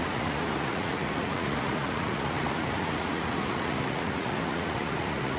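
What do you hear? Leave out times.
Steady, unbroken rushing of Victoria Falls and the Zambezi River churning in the gorge below.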